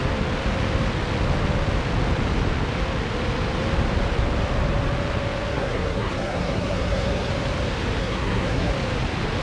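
Wind rushing over the onboard camera of a ZMR-frame FPV quadcopter on a 3S battery. The motors whine through it, the pitch rising and falling with the throttle. Near the end the wind rush drops and the whine wobbles quickly.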